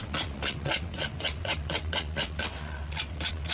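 A nail file rubbed back and forth on a wooden board, sanding it by hand in quick, even strokes, about four to five a second, with a short pause about two and a half seconds in.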